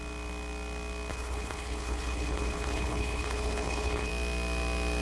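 Steady electrical hum with several constant tones, including a thin high whine, and a few faint ticks. It slowly grows louder, with no other sound.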